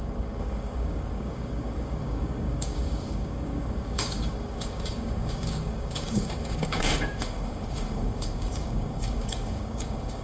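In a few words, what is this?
room tone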